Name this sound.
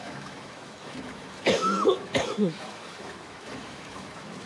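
cough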